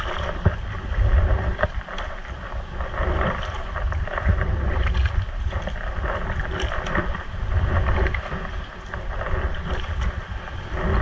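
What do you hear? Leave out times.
Sea kayak being paddled: the paddle blades dip and splash in the sea water.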